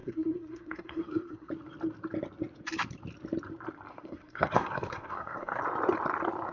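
Varla Eagle One Pro electric scooter ridden over a dirt trail: tyres rolling over the ground with many small clicks and rattles under a faint steady motor whine. About four and a half seconds in, the tyres roll onto loose gravel and the crunching grows louder.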